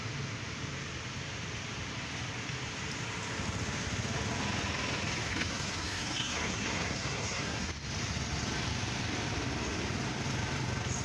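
Honda trail motorcycle's engine running steadily at a fast idle after months of disuse, a little louder from about three and a half seconds in.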